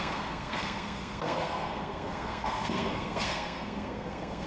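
Ice hockey play on the rink: a few sharp knocks and thumps of sticks, puck and skates on the ice and boards, the loudest about one and a half seconds in, over a steady arena background.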